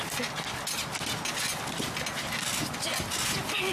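Bare feet bouncing on a trampoline mat: an irregular run of soft thumps and rustles, with one sharper knock about two seconds in.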